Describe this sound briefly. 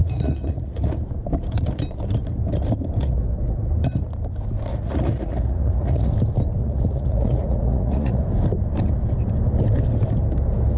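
Metal hand tools clinking and rattling as a tool bag is rummaged through, with sockets, wrenches and a ratchet knocking together in many short, irregular clinks. A steady low rumble runs underneath.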